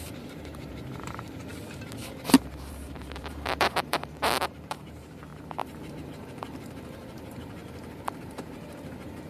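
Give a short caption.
Steady low hum of a car's interior.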